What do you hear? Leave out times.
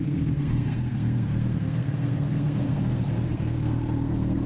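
2007 Yamaha FZ6's inline-four engine running at a steady engine speed through a homemade slip-on exhaust built from two glasspack mufflers. The note holds even throughout, with no revving.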